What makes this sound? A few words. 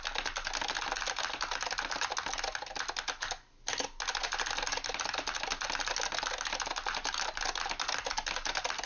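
computer keyboard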